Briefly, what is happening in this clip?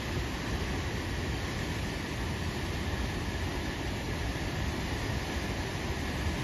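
The Upper Tahquamenon Falls, a broad curtain of tannin-brown river water plunging over a rock ledge into its pool, making a loud, steady rush of falling water.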